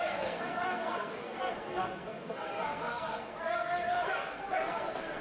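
Background voices in an indoor fight venue: overlapping shouting and calls from the crowd and corners, quieter than close-up speech.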